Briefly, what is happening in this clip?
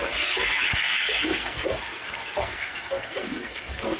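Potato fries deep-frying in hot oil in a wok.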